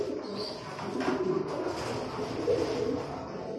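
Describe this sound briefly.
Domestic pigeons cooing over and over, several birds overlapping in low rolling coos.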